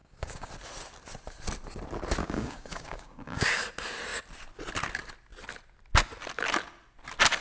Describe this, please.
Sound effects > Objects / House appliances
Yo these matches sounds are LIT (reverb)
A series of lighting a wooden match, whipping it or blowing it out, and quenching it into a small bowl of water. I included lighting a candle twice for good measure. This is the wet, with-reverb sound.
blow-out, candle, lit, matches, matchstick, pyromania, wooden-matches